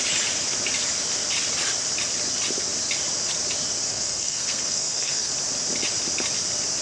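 A steady high-pitched insect chorus, with scattered faint rustles and ticks as a nylon flysheet is handled and adjusted.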